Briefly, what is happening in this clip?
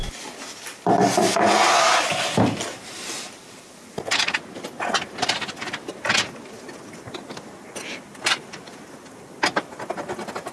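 Screws being driven into threaded inserts with a long driver tool, fastening a wooden wasteboard to a CNC router bed.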